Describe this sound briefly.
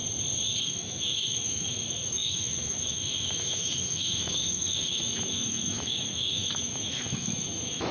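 Chorus of night insects, chirring steadily in two high-pitched tones, the lower one pulsing unevenly.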